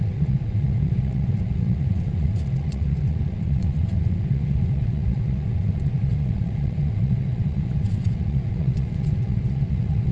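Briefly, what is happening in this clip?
A steady low rumble, with faint scattered clicks of a hamster gnawing a wooden chew stick.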